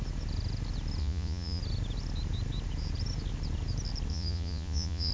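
A small songbird singing a long run of quick, varied chirps and trills, over a low rumble of wind on the microphone.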